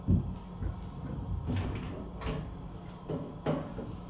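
A dull thump about a third of a second in, then a few light knocks and clicks, like a door or cupboard.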